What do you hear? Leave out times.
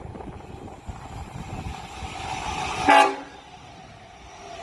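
Tilt Train sounding its horn on approach.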